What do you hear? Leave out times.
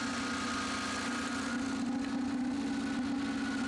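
1972 Toyota Corolla's four-cylinder engine idling steadily in the first minutes after a cold start at −15 °C, running evenly.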